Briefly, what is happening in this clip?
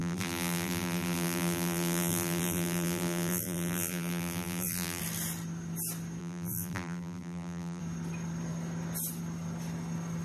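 Automatic CNC wood lathe running with a steady motor hum while its cutter turns a wooden blank into a brush handle.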